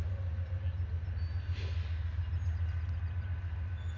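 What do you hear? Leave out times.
Norfolk Southern track geometry train, a diesel locomotive hauling inspection cars, running away from the listener with a steady low rumble that eases slightly as it recedes.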